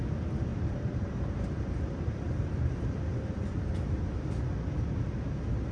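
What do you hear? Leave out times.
Steady rumble of engines and rushing air inside the cabin of a Boeing 787-9 in flight, with a faint, slowly wavering tone above it.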